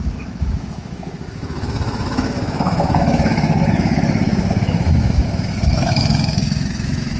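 Go-kart's small engine running as the kart drives past, growing louder to a peak near the middle and fading as it moves away.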